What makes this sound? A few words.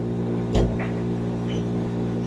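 spoon and bowl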